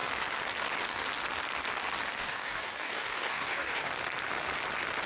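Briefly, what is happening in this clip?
Heavy rain pouring down.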